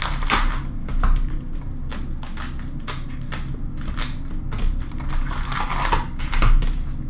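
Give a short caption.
Hockey card packs being torn open and their wrappers crinkled, with cards shuffled and set down by hand: irregular rustling, crinkling and light clicks throughout.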